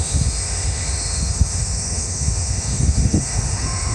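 Mojiko Retro trolley train pulling away: a low, steady rumble with irregular low thumps that grow heavier near the end. A thin steady high tone comes in about three seconds in.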